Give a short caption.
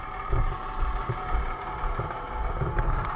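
Road traffic: vehicle engines running as cars and a lorry pass slowly.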